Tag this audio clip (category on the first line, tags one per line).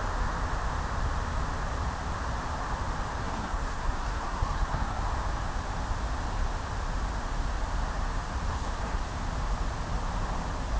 Soundscapes > Nature
soundscape
alice-holt-forest
natural-soundscape
meadow
raspberry-pi
field-recording
nature
phenological-recording